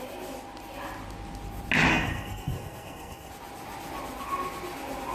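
Coloured pencil rubbing faintly on paper, with one sharp knock against the table about one and a half seconds in and a lighter click just after. A faint steady tone runs underneath.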